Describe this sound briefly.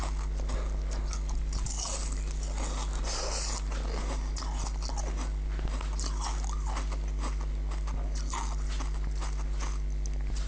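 Close-up eating sounds: a person biting into food with crisp crunches and chewing.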